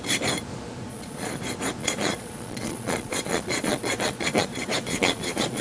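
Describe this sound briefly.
Hand file rasping along the edge of a small metal strip to remove a burr.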